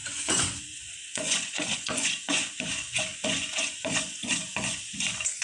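A spatula stirring mustard seeds, dals and a dried red chilli in hot oil in a non-stick pan: one sharp knock about half a second in, then quick scraping strokes, about four a second, over the sizzle of the frying tempering.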